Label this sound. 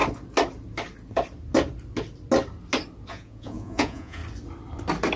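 dishes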